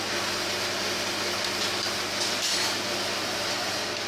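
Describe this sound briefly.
Steady electric machine hum with hiss, from an appliance behind a dessert counter.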